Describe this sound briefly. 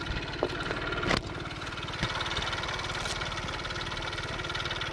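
Taotao Zummer 50cc four-stroke scooter engine running steadily, with a few sharp knocks.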